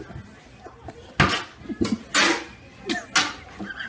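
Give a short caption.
Metal snow shovel blade scraping over snow-covered pavement in several short strokes.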